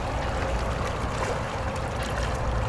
萊萊地質區, Gongliao District - waves
Rocks and waves, Very hot weather, Traffic Sound
Zoom H6 MS+ Rode NT4